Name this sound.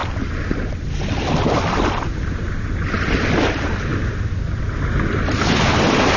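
ocean waves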